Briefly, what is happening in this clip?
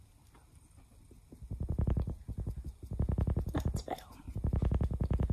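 A small sponge dabbed rapidly against a vinyl reborn doll head to work on a layer of paint.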